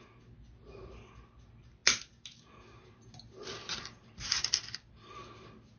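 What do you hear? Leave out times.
Diagonal side cutters snipping the red heads off wooden matchsticks: a dozen or so sharp snips at irregular intervals, the cut heads dropping into a plastic cup. A low steady hum runs underneath.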